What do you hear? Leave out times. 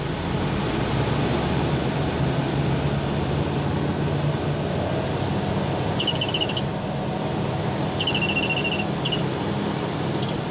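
Propeller-driven light aircraft's engine and propeller drone heard inside the cockpit.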